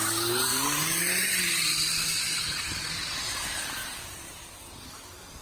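A car accelerating hard past on a wet street: the engine revs rise in pitch over about two seconds with a rushing noise of tyres and exhaust, then fade steadily as it pulls away. A short knock near the end.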